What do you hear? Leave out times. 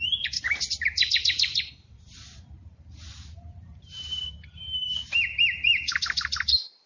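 Songbird chirps and rapid trills in two bursts.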